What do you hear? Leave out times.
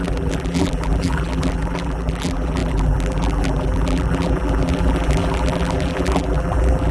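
Inside the cabin of a jeep driving on a rough, muddy track.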